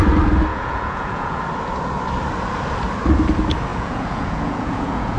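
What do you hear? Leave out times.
Wind buffeting an action camera's microphone while riding a Dualtron electric scooter, with a steady rumble and short stretches of a faint whine from the motor.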